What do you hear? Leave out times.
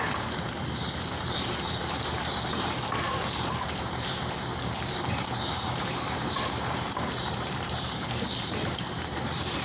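Wooden spoon stirring shrimp in a cream sauce in a metal pan, with irregular scrapes and knocks of the spoon against the pan.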